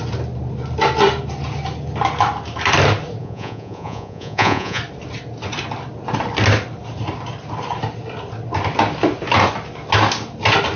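Irregular knocks, taps and clatters of craft tools being handled and moved about while a paper punch is fetched, a dozen or more separate knocks spread through. A low hum underneath stops about three seconds in.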